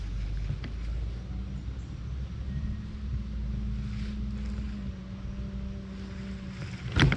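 Low steady hum of a boat motor under wind on the microphone, with a faint held tone in the middle. About seven seconds in, a sudden burst of loud splashing and knocking.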